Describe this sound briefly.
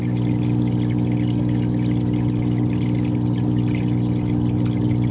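Aquarium filter pump running with a steady electric hum while water trickles and splashes from its outflow into the tub.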